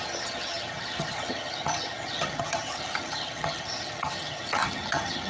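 A wooden spoon stirring spiced scrambled eggs in a frying pan, giving scattered soft scrapes and taps over a low steady background. Near the end come two louder knocks as the pan is lifted off the gas hob's grate.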